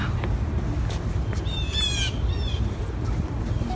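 Birds calling outdoors: a few short calls early on, then a quick run of calls about halfway through, over a steady low rumble.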